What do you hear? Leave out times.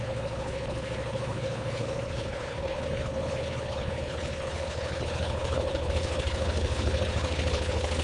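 Richpeace multi-needle chainstitch quilting machine running, its row of needles stitching at a fast even rate: a rapid chatter over a low hum and a steady tone.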